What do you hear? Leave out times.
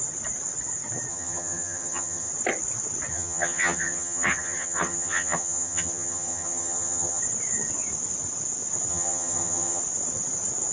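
A steady, high-pitched chorus of insects filling the air without a break.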